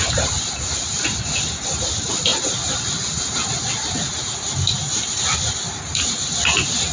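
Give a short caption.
Travel iron's soleplate sliding back and forth over linen fabric: a steady rubbing hiss.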